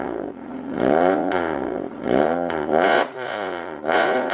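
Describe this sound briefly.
Honda City Hatchback engine revved again and again in short blips through an NDK NV-Tech full exhaust system with its valve closed in silent mode.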